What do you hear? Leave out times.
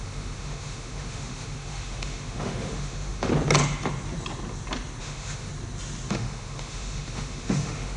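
Steady low hum of a garage bay's ventilation, with a handful of short knocks and clatters as hatch parts and tools are handled on a plastic kayak hull.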